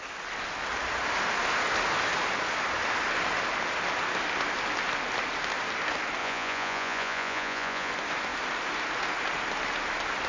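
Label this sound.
audience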